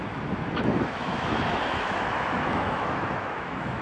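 Steady road traffic noise from slow-moving cars in town traffic, an even rushing sound with no clear engine note.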